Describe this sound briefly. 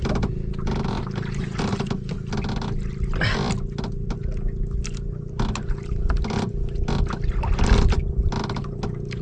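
A steady low mechanical hum under wind rumble, with irregular clicks and scrapes from hands working a fishing hook and line out of a red grouper's mouth.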